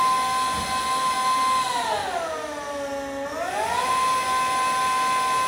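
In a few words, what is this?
forklift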